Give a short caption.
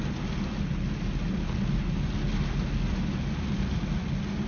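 Heavy rain beating on a car's roof and windscreen, heard inside the cabin as a steady low drumming rumble, mixed with the car's own running noise.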